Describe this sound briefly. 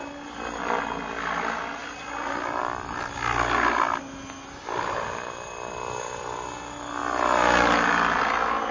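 Align T-Rex 700X electric RC helicopter in 3D flight, its rotor blades and brushless motor running at a low headspeed of about 1700 rpm as a continuous buzzing drone. The drone swells and fades several times as the helicopter swoops nearer and farther away.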